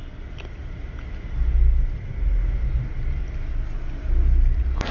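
Low, steady rumble of a moving Ashok Leyland sleeper coach heard from inside, swelling louder twice, with a brief click near the end.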